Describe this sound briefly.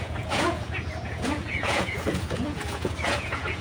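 Broiler chickens giving faint, scattered short clucks.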